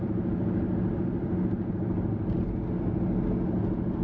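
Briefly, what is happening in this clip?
Steady road noise and engine hum of a moving car, heard from inside the cabin.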